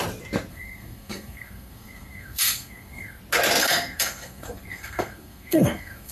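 A few sharp clicks and knocks as lamp switches are turned off, the loudest about two and a half seconds in, with a brief rustling handling noise just after, over small birds chirping faintly and repeatedly.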